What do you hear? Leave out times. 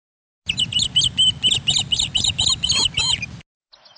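Birds chirping in short bursts of rapid trilled notes, several separate snippets with silent gaps between them.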